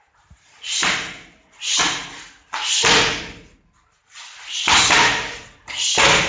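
Punches and kicks landing on padded focus mitts: about six hard smacks, roughly a second apart, each trailing off in the hall's echo.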